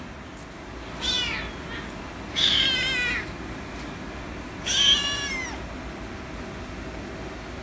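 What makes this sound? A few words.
kitten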